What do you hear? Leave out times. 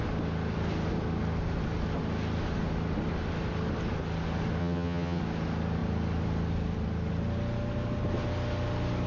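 Motorboat engine running steadily under way, its note shifting pitch a few times, with the hull's wake splashing and wind buffeting the microphone.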